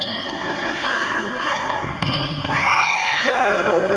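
A volleyball struck in a reverberant sports hall, with a sharp hit about two seconds in, amid players' shouts; near the end the voices turn to steady cheering as the rally ends.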